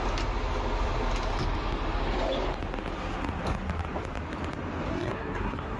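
Steady Airbus A380 cabin noise, with several sharp clicks and knocks as the lavatory door's lock is slid open and the folding door is opened.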